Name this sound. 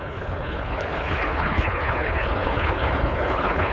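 jet engine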